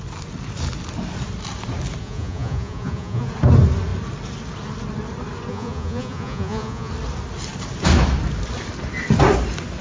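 Honey bees buzzing as they fly in and out of a nest in a gap under a building's siding. A sharp thump a little under three and a half seconds in is the loudest sound, with more bumps near the end.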